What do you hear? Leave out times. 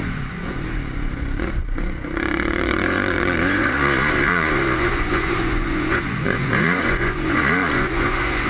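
Motocross dirt bike engine ridden hard, its pitch climbing and dropping over and over as the rider accelerates, shifts and rolls off the throttle.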